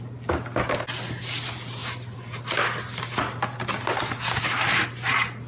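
Wooden puzzle boards being handled, with several sharp knocks as the boards strike and slide against each other, and rustling of their plastic wrap.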